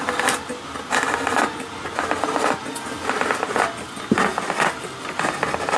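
Can opener cutting around the lid of a sealed metal oil-can-style card tin: faint, irregular clicks and scrapes.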